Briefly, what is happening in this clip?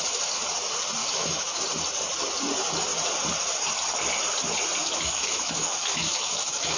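Chicken pieces deep-frying in hot oil in an iron kadhai: a steady sizzle of bubbling oil, with a few sharp clicks. The chicken is golden brown and fully fried.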